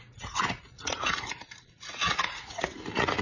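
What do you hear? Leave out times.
A person biting and chewing hard clear ice.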